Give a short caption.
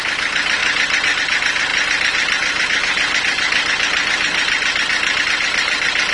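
Homemade band sawmill running steadily with no load, its engine-driven blade spinning free with a constant drone.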